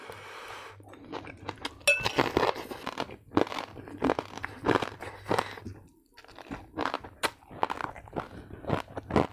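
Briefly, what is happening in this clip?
Close-miked chewing of crispy fried pork.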